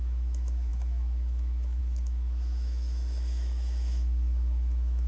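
Computer keyboard keys being typed, a few separate key clicks and a quicker run of keystrokes in the middle, over a steady low electrical hum.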